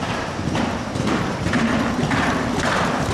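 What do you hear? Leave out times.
A horse's hoofbeats on the sand footing of an indoor riding arena.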